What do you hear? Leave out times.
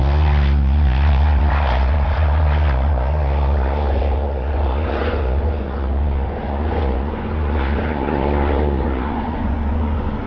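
Cessna 172R Skyhawk's four-cylinder Lycoming engine and propeller at take-off power, a loud steady drone as the plane runs down the runway and lifts off.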